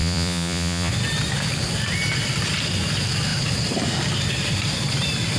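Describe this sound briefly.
Steady outdoor background noise with a few short, high chirps or squeaks scattered through it and faint ticks.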